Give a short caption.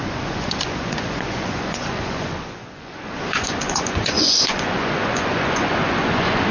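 Wood fire crackling in a fire pit.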